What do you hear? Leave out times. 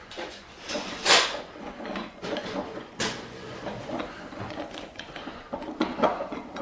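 Scattered clinks and knocks of a sausage stuffer being handled as its canister is packed with ground meat.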